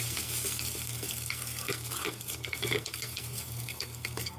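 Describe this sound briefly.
Chicken pieces sizzling in a nonstick frying pan as a spoon stirs them through thick sauce, with repeated taps and clicks of the spoon against the pan.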